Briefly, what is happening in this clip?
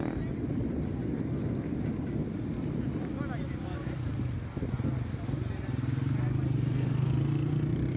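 A steady low rumble of outdoor noise with faint voices of people in the background.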